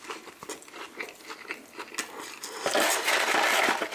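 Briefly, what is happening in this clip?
Close-miked chewing and biting of McDonald's food (Big Mac, chicken nuggets and fries), full of small crunches and clicks.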